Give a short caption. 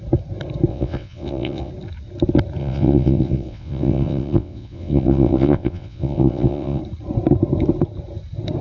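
Underwater water noise heard through a camera sealed in a soft waterproof pouch.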